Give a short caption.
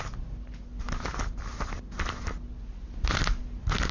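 Close-mic ASMR sounds imitating a Rubik's cube being twisted.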